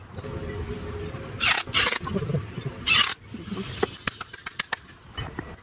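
Three short bursts of a cordless drill driving screws through a slotted steel angle strip into a wooden frame. From about three and a half seconds in, a run of light knocks and clicks as a hammer works on the frame.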